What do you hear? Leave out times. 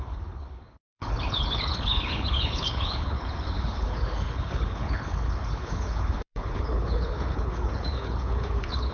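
Several songbirds singing and chirping, short high phrases and trills one after another, over a low steady rumble.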